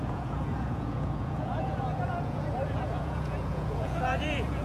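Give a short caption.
Truck engine running with a steady low rumble under scattered voices of a crowd.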